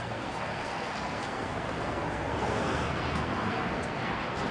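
Steady outdoor city background noise with a low traffic rumble.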